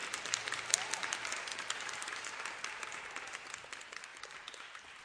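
Audience applauding with dense, irregular clapping that gradually dies away toward the end.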